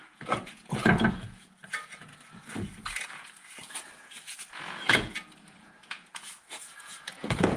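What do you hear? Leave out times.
Intermittent knocks, clunks and scrapes of metal suspension and driveshaft parts being handled and levered by hand at a car's front wheel hub, as the driveshaft is worked loose.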